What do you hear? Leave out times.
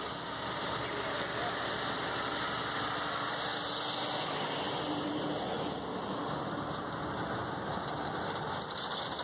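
Oversize trucks hauling wind turbine blades passing close by: a steady rush of engine and tyre noise.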